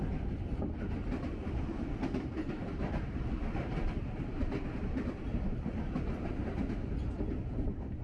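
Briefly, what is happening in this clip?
KRL Commuter Line electric train running on the rails, a steady rumble with scattered clicks from the wheels.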